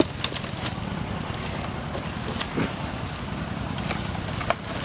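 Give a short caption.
Rustling leaves and a few sharp snaps and knocks as a person pushes through dense riverbank brush, over a steady low hum.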